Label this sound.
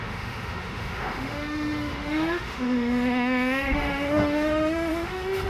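child voice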